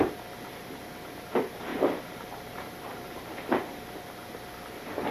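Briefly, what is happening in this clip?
Scattered short knocks and rustles of small objects being handled in the lap, about six in all, over a steady faint hum.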